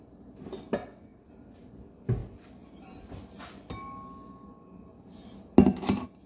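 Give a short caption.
Plastic blender jar being handled on its base: scattered knocks, clunks and clinks.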